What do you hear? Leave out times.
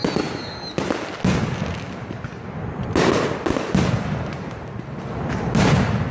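Aerial fireworks display going off: a long string of sharp bursts.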